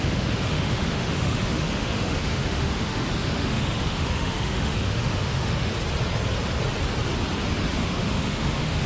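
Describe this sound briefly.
Steady rush of water from a waterfall and the shallow stream running over the rocks below it, an even hiss with no break.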